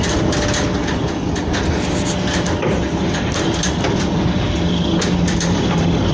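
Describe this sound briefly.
Outdoor ambience.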